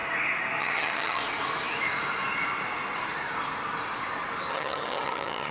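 Steady outdoor ambience: an even hiss of background noise with faint bird chirps and insect calls.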